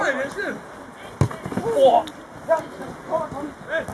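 A football kicked once: a single sharp thud about one and a half seconds in, among voices calling out on the pitch.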